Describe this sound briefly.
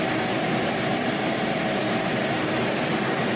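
Ridgid Pro Pack 4.5-gallon wet/dry shop vac running steadily and loudly, its floor nozzle sucking up sawdust and roofing nails from a concrete floor.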